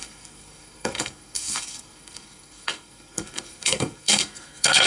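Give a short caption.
Cardstock being handled and trimmed down, a series of short rubbing and scraping cuts and rustles.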